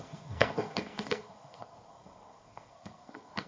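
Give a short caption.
Chunky plastic Kid K'nex pieces being handled and fitted together on a wooden table: scattered clicks and knocks.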